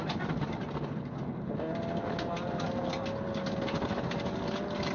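Ford Focus V1600-class rally car's 1600 cc engine running hard at high revs, heard from inside the cabin. Frequent sharp knocks and clicks from snow and ice hitting the underbody on the snowy stage.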